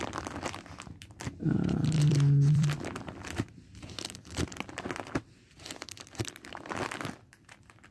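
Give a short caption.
Plastic disc cases being handled.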